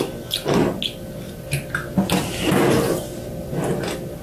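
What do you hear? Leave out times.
Close-up chewing of tanghulu, strawberries and orange segments in a hard candied-sugar shell: irregular crisp crunches and clicks as the brittle coating is bitten and chewed.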